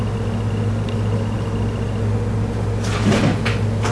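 A plastic eyeshadow palette being handled, giving a brief rattle and rustle about three seconds in, over a steady low hum.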